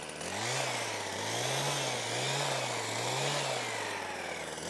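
Petrol hedge trimmer's small two-stroke engine revved up and down about four times in quick succession as it cuts the hedge, easing back toward idle near the end before revving again.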